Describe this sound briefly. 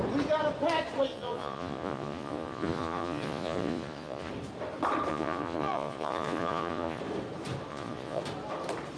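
Bowling alley din: background voices, bowling balls rolling down the lanes and pins clattering.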